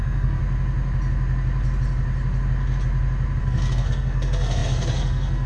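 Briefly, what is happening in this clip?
Bucket truck's engine running steadily with a constant hum.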